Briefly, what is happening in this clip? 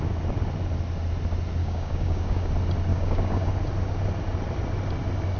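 Motor vehicle engine running steadily at road speed, heard with road and wind noise on an outside-mounted action camera.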